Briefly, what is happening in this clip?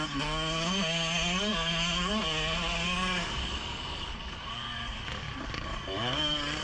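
Motocross dirt bike engine heard from the rider's own onboard camera.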